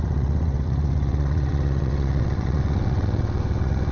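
Motorcycle engine running steadily at an even pitch while the bike rides along.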